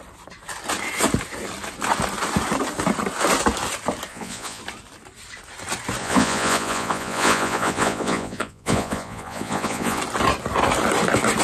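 Close rustling and crinkling of craft materials and packaging being handled, with many small irregular clicks and taps, pausing briefly twice.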